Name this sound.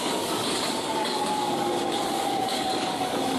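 freight train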